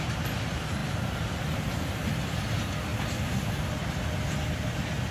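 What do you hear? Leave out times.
Passenger train coaches running past at speed: a steady rumble of steel wheels on the rails.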